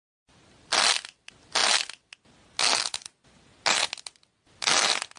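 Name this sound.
squishy toy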